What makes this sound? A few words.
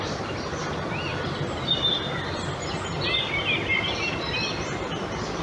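bird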